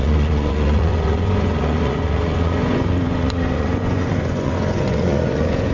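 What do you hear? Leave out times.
Small boat's outboard motor running steadily under way.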